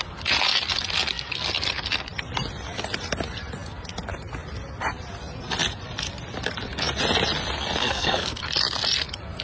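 Rhesus macaque biting, tearing and chewing soft bread rolls close up: an irregular run of crackly, scrapy eating and handling noises.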